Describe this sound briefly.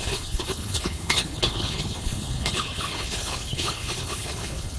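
Diced potatoes and peanuts sizzling in oil in a large iron kadhai while a flat metal spatula stirs them, scraping and clicking sharply against the pan.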